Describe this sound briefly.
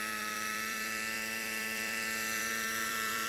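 Kyosho Concept 30 SR-X radio-controlled helicopter in flight: its small two-stroke glow engine runs at a steady pitch with the rotors spinning, swelling and fading gently as the helicopter moves about.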